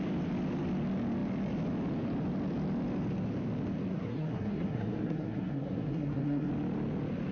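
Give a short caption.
Loud, steady motorcycle traffic noise heard from a moving motorcycle: engines running among a convoy of bikes, with no let-up or sudden events.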